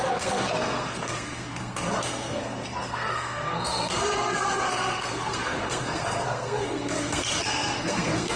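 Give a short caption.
Badminton hall din: sharp cracks of rackets hitting shuttlecocks and knocks from play across several courts, with voices calling and chatting, all echoing in a large hall. A steady low hum runs underneath.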